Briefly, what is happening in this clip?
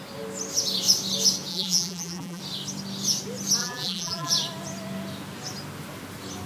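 Small birds chirping in quick short high notes, again and again, over a steady low hum. Several fainter rising and wavering calls come and go in between.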